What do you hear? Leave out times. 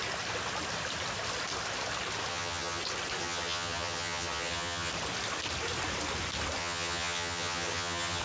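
Steady rain falling, with scattered sharper drop hits, over floodwater running across a paved yard.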